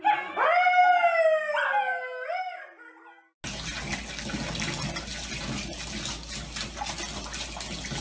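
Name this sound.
dog howl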